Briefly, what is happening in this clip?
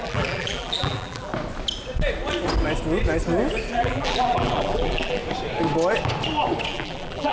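A basketball being dribbled on a hard outdoor court, with repeated bounces and thuds throughout, over the voices of players and onlookers.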